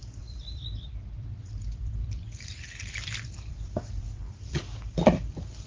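Water dripping in scattered drops from a freshly watered potted plant, with a few sharper drips about three and a half to five seconds in.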